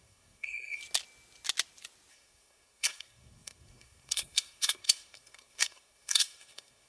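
A shot-timer start beep about half a second in, then a string of sharp metallic clacks as a double feed is cleared by hand on a Glock 17-based 9mm PDW: magazine stripped out, slide racked, magazine back in, slide racked again. Near the end a single 9mm shot, the loudest sound, rings out and dies away slowly.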